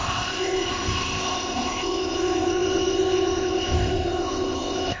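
Electric air pump running with a steady motor whine as it pumps air in. About four and a half seconds in, its tone changes abruptly and the level drops a little.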